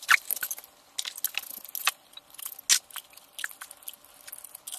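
Scattered small clicks and taps of hand tools and metal parts being handled around an engine's intake manifold, with one sharper click about three seconds in.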